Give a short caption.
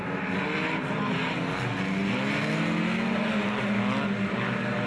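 Several stock car engines running together as a pack laps a shale oval, their pitch rising and falling with the throttle.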